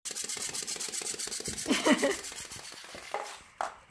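Clockwork mechanism of a small yellow wind-up toy running on a wooden floor: a rapid, even whirring tick that fades out as the spring runs down, about three and a half seconds in. A child's short vocal sound comes about two seconds in.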